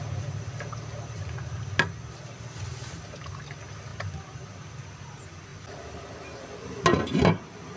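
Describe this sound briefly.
Cooking at a stainless pot of simmering soup on a gas burner: a low steady rumble under sharp clinks and knocks as the glass lid is lifted and set back, sponge gourd slices are dropped in and a spatula stirs against the pot.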